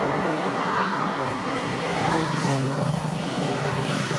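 Steady road traffic noise, with a motor vehicle's engine hum coming up about two seconds in and holding to near the end.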